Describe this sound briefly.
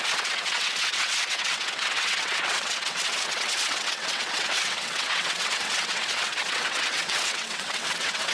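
Steady high rushing hiss of wind and tyre noise on a camera microphone riding along on a road bike at speed.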